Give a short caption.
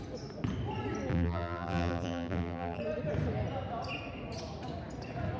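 Basketball bouncing on a hardwood gym floor during play, with players and spectators shouting in a large gym.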